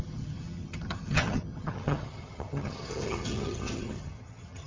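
A fridge door and a plastic milk bottle being handled: a few clicks, then a solid thump about one and a half seconds in, then faint rustling, over a low steady hum.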